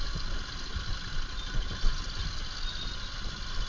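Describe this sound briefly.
Bajaj Pulsar RS200's single-cylinder engine running at low speed on a rough gravel track.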